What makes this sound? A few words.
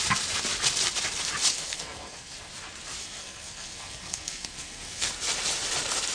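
footsteps in leaves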